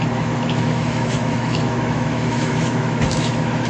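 A hairbrush drawn through long hair in a few faint, short strokes over a steady low electrical or fan hum.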